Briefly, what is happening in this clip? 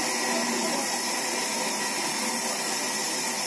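Sawmill band saw running steadily, a constant loud whine and hiss.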